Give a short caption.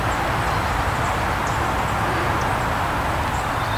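Buffalo Forge No. 25 blower coasting down after a hand spin, a steady airy whir that fades very slowly as the fan loses speed. A bird chirps faintly.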